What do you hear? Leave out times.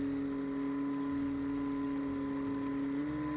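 Small electric motor of a radio-controlled toy speedboat whining steadily, heard from a camera mounted on the boat, with water rushing along the hull.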